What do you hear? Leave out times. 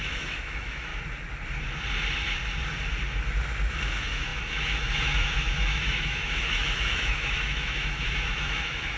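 Wind buffeting a GoPro's microphone in paragliding flight: a steady low rumble with hiss, swelling and easing in strength.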